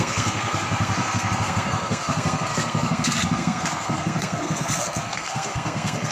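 A small engine idling with a steady, rapid putter, with a few light clicks over it.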